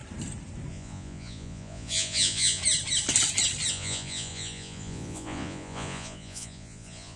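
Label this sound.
bird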